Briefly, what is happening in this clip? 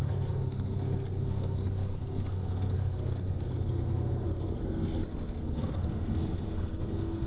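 Scania K310 coach's rear-mounted diesel engine heard from inside the cabin while under way: a steady low drone. The engine note climbs slowly.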